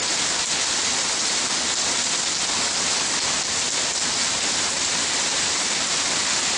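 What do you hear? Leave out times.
Heavy rain falling steadily on paving and garden plants: a dense, even hiss thick with the ticks of individual drops.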